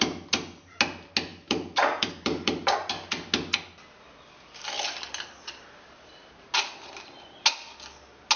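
Stone pestle pounding crisp-fried dried tapioca pieces in a stone mortar: sharp knocks about three a second for four seconds, a pause with a brief scraping rustle as the pieces are pushed back in, then slower strikes resuming about six and a half seconds in.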